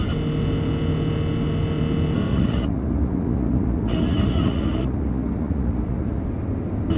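Radio receiver playing loud interference noise: a steady low rumbling hiss with a buzzy, many-toned whine on top. The whine cuts out abruptly twice, for a second or two each time, and a faint steady hum tone sounds through the first two seconds.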